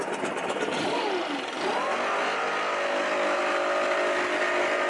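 A blower with a wide black nozzle blasting sawdust off a freshly trimmed plywood layout. Its motor winds up over the first two seconds, then runs at a steady whine.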